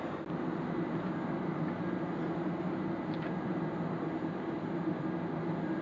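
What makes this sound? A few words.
engine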